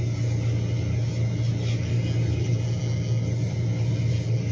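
Handheld pet nail grinder's small motor running with a steady low hum while its rotating head files a dog's nail.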